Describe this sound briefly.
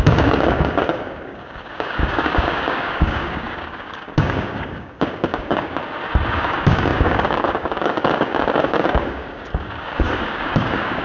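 Aerial fireworks shells bursting with sharp bangs, over a steady crackling from the many small effects between them.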